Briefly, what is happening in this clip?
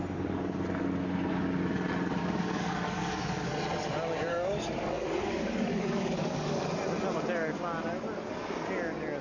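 Aircraft flying low overhead.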